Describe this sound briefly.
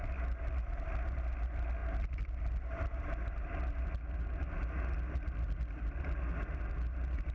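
Wind rushing over a GoPro's microphone on a road bike descending at speed: a loud, steady low rumble, with the bike's tyres running on the asphalt beneath it.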